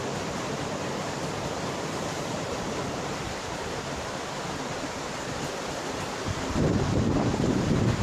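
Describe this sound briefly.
A steady, even rushing hiss with no distinct events.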